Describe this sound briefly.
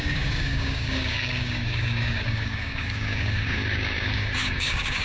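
Propeller aircraft engines droning as planes fly past.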